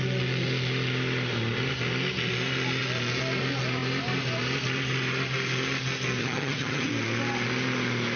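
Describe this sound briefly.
International Harvester pulling tractor's engine running flat out under load as it drags a weight-transfer sled, a steady loud drone.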